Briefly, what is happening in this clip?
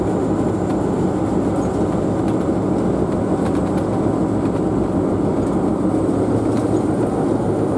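Alco WDM-3D diesel locomotive's 16-cylinder Alco 251 engine running steadily under way, heard inside the cab as a loud, even rumble.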